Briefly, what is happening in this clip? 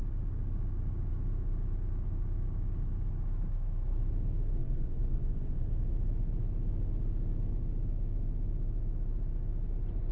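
Heavy truck's diesel engine running steadily, heard from inside the cab.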